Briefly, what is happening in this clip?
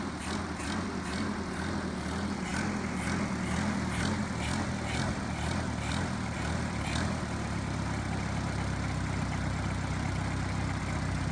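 Early-1940s Hercules ZXB four-cylinder flathead engine running at idle.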